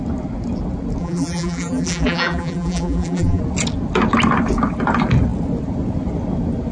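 A lime wedge squeezed by hand over a glass of ice: faint wet squishing and dripping, a cluster of small crackles from about one and a half seconds in to about five and a half seconds in.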